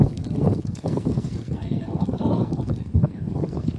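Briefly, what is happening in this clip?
Wind rumbling on the microphone over small waves lapping at a pebble shore, with people's voices in the background.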